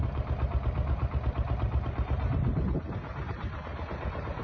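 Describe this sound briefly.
Homemade tractor's engine running steadily with a rapid, even thumping.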